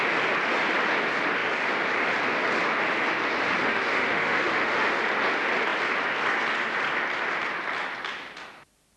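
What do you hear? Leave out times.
Concert audience applauding steadily.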